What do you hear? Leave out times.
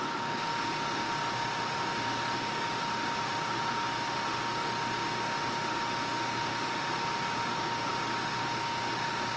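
Steady hiss with a thin, unchanging high hum running through it and no other events.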